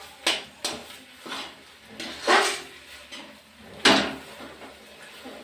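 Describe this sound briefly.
Metal spoon stirring thick cooked semolina dough in an aluminium wok, making irregular scrapes and knocks against the pan.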